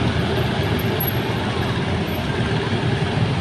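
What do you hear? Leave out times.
Road traffic of scooters and cars, a steady even din of engines and tyres.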